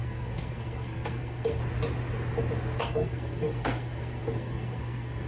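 Light, irregular metallic clicks and taps, about a dozen, as a baritone saxophone's brass key guard and its small screws are handled and fitted back onto the body, over a faint steady hum.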